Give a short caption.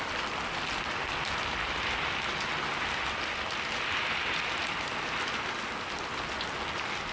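Calm, steady rain: an even hiss of many drops with scattered light ticks.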